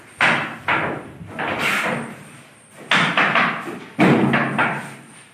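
An irregular series of loud bangs and knocks, several in quick succession, each ringing on briefly in the bare concrete rooms of a building under construction. The loudest comes a little after four seconds in.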